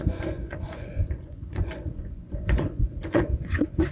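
Scattered mechanical clicks and knocks from a claw machine being worked. The sharpest come in the last second.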